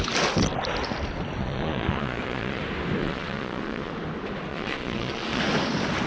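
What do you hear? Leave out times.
Sea surf washing and foaming around someone standing in the shallows, with wind buffeting the microphone.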